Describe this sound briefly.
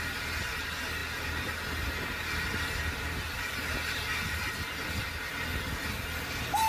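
Steady hiss and rumble of a standing steam locomotive, GNR(I) V class 4-4-0 compound No.85 'Merlin', simmering in steam with smoke rising from the chimney.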